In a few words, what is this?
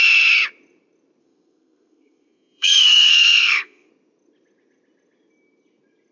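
hawk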